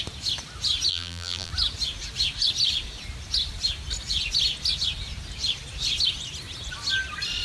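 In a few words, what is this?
birds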